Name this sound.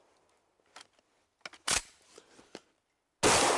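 shotgun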